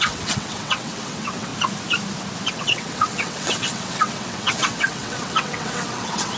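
Three-week-old meat chicks giving faint, scattered short high peeps, irregular and overlapping.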